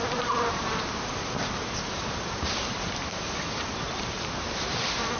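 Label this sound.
insect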